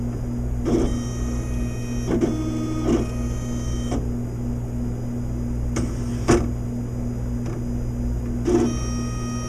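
Primera Bravo II disc publisher's robotic arm moving a disc to the burner: its motors run in several short stretches with a whine of several steady tones, with a few sharp clicks between runs, over a steady low hum from the machine.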